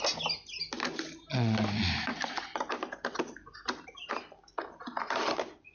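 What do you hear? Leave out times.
Small clear plastic drawers of a 25-drawer parts cabinet being handled and slid into the rack: a run of irregular light plastic clicks and knocks.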